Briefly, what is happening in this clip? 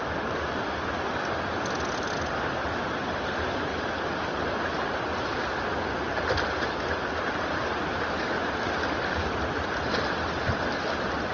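Shallow river rushing over rocks in a riffle: a steady, even rush of flowing water.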